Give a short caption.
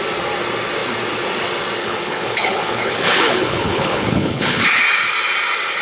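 Standing steam locomotive dressed as Thomas the Tank Engine (Oigawa Railway's C11 227) hissing steam steadily.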